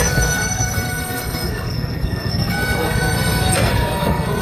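Loaded freight tank cars rolling past at a grade crossing: a steady low rumble of wheels on rail with faint steady high squealing tones, and two sharp clanks, one right at the start and another near the end.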